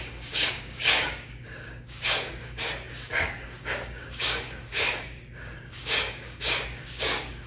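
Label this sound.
breathing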